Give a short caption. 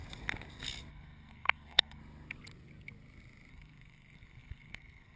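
Lake water splashing and gurgling against a GoPro camera housing that is dipped in and out of the water at a boat's side, with scattered sharp knocks and splashes.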